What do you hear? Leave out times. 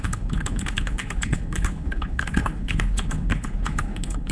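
Fast, continuous typing on an FL Esports F12 V2 mechanical keyboard with Kailh white switches and PBT keycaps.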